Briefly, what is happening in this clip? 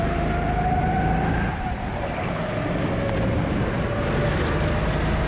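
Sodi 270 cc four-stroke kart engine running hard through a lap, its pitch climbing and falling again and again as it accelerates and slows, with a few brief dips and clicks along the way.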